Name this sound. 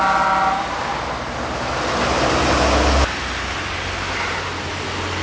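traffic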